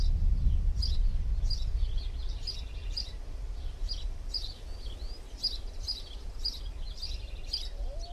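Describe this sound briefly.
Birds chirping and singing.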